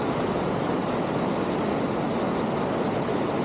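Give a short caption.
Mountain creek rushing over rocks in white-water cascades, a steady, unbroken rush of water.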